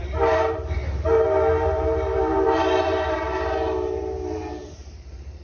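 Amtrak passenger-train diesel locomotive's horn sounding as the train passes close by: a short blast about half a second in, then a long blast that cuts off about four and a half seconds in, over the steady rumble of the train going by.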